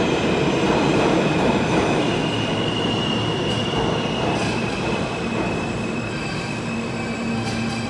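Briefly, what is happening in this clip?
R160 subway train on the far track of an underground station, its wheels rumbling over the rails with thin high wheel squeals coming and going.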